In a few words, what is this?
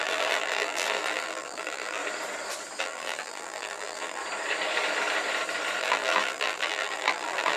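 forge fire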